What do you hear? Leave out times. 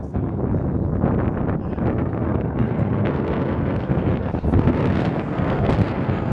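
Wind buffeting the microphone, a loud, steady rushing noise.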